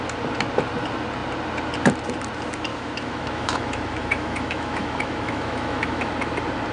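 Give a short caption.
Makeup tools handled close to a clip-on microphone: scattered small clicks and taps.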